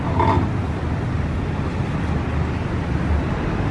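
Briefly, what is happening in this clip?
Steady low background noise.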